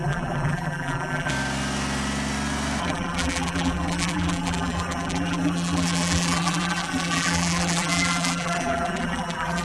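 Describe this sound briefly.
Kubota sub-compact tractor's diesel engine running under heavy load while its front loader pushes dirt. The engine note sags and picks up again several times as the tractor struggles some.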